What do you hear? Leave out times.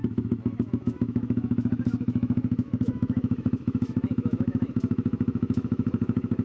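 Small motorcycle engine running.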